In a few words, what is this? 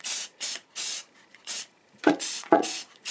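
spray paint can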